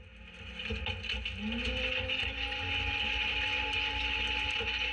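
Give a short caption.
Diesel engine and hydraulics of an Autocar Leach rear-loader garbage truck running as the packer blade cycles to sweep and compact a box spring in the hopper.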